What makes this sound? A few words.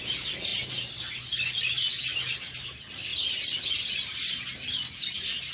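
budgerigar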